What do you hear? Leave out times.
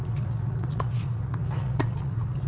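Tennis rally on a hard court: sharp pops of the ball off the racket strings and the court.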